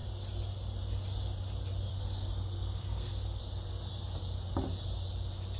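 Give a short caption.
Outdoor insect chorus.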